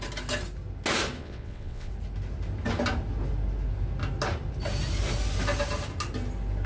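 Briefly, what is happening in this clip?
Cordless drill-driver running in short bursts, backing screws out of a microwave oven's magnetron mounting, with sharp knocks and clanks of metal parts being handled as the magnetron is worked loose. A steady low hum runs underneath.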